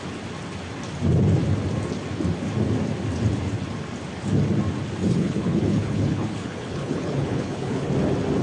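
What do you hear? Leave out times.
Thunder over steady rain.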